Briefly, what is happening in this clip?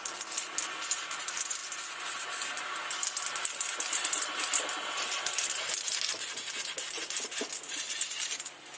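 Aerosol can of spray primer hissing in short bursts, with clicks and the rattle of the can's mixing ball.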